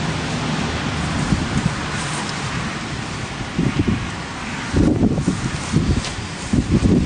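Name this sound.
wind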